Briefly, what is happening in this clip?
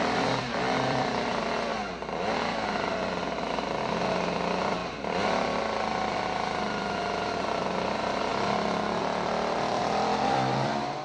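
Chainsaw revving loudly and continuously, its pitch wavering, with a few brief dips where the throttle drops.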